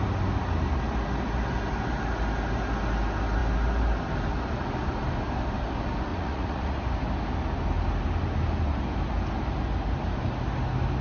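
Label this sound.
car interior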